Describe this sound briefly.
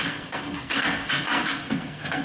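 Stainless-steel flue pipe parts scraping and knocking together as a coupling piece is slid onto a double-walled insulated T-piece.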